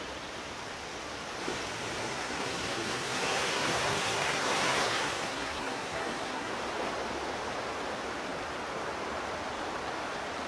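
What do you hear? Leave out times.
Sea surf: waves breaking and washing on the shore in a continuous rush.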